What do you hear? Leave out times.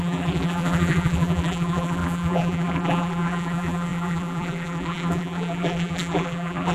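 JCB backhoe loader's diesel engine running steadily under load while its backhoe bucket digs soil, with scattered knocks and clanks from the working bucket.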